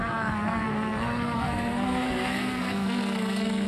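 Autocross 'specials' race car engines running hard at high revs, the engine note steady with a slight wavering in pitch as the throttle is worked.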